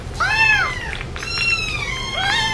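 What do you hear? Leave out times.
Kitten mewing over and over.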